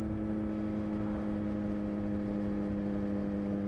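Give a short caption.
Yamaha XSR900's 890 cc inline three-cylinder engine breathing through a Spark aftermarket exhaust, heard while riding: after a brief settle it holds one steady note, cruising at a constant engine speed.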